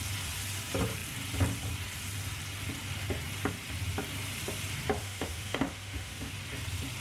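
Minced shallots and garlic sizzling in hot oil in a pan while being stirred with a spatula. The spatula knocks and scrapes against the pan several times.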